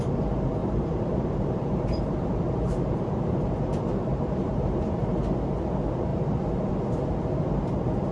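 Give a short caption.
Steady low cabin roar of a Boeing 777-300ER airliner in flight, with a few faint short clicks scattered through it.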